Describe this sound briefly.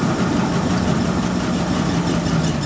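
An 11x12 steam logging donkey engine running under steam, with a loud mix of chuffing and steam hiss over a mechanical rumble.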